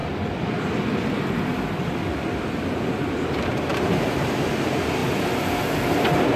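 Tunnel car wash spraying water and foam over the car, heard from inside the cabin as a steady rushing noise that grows a little louder about three and a half seconds in and again near the end.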